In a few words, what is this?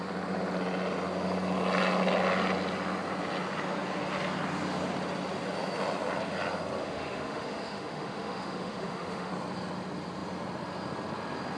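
helicopter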